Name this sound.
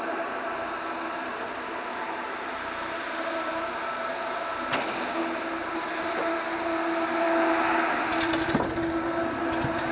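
go-kart engine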